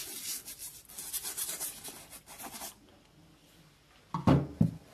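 Quick strokes of scrubbing on the rubber sole of a white Nike Air Force 1 trainer, working in baking-soda paste. They stop after about three seconds, and a few loud knocks follow near the end.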